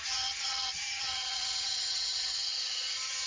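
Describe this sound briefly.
Corded DeWalt jigsaw cutting a circular speaker hole in a plywood sheet: a steady motor whine over the harsh rasp of the blade. It stops and starts again several times.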